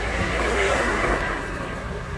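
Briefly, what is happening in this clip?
Road traffic on a rain-wet street: vehicles drive past over a steady low engine hum.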